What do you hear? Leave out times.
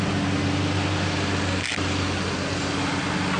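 A petrol lawnmower engine runs steadily in the background with an even hum.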